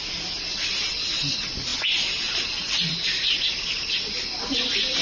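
Steady insect chorus, a high continuous drone, with scattered clicks and knocks, the sharpest about two seconds in.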